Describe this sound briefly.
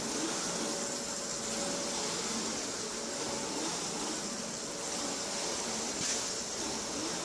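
Automatic glass surface polishing machine running.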